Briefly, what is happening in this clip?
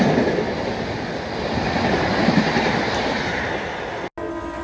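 Express train's coaches rushing past at speed, a steady rumble and rattle of wheels on track.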